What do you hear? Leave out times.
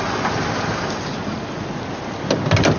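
A few light clicks and knocks.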